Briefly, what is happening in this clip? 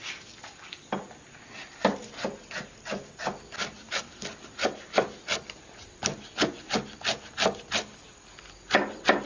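Knife chopping on a wooden cutting board.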